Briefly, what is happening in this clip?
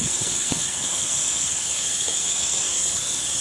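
Steady hiss of steam escaping from beneath the coaches of a steam-hauled train, over the low, uneven rumble of a diesel-electric multiple unit running slowly into the platform.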